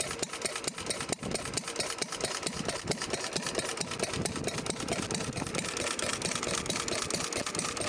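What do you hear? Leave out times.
Lister single-cylinder stationary engine running steadily at idle, with a rapid, even beat of firing strokes.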